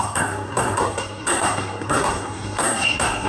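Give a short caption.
Table tennis rally.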